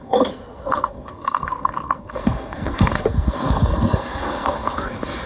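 Enamel camp mugs knocking and clinking on a wooden stump as hot tea is poured into them and they are picked up, a sharp clink near the end. A steady rushing hiss runs through the middle.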